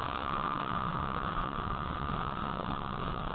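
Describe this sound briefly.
Motocross dirt bike engine revving, its pitch rising and falling as the throttle is opened and closed, heard from a helmet-mounted camera.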